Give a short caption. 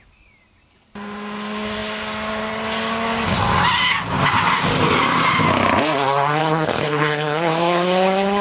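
Rally car engines at full effort on a gravel stage: after a quiet start, an engine comes in suddenly, its pitch climbing in steps and dropping at each upshift as the car accelerates, over a hiss of tyres on gravel.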